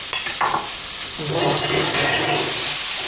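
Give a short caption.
Radicchio frying in a pan with a steady sizzle.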